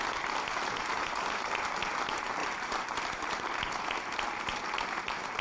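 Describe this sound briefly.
Audience applauding.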